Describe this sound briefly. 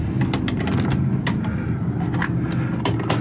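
Clicks and knocks from an open RV refrigerator's door and plastic bins being handled.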